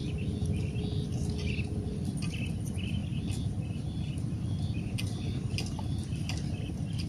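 Small birds chirping on and off, with a few sharp ticks, over a steady low rumble of outdoor background noise.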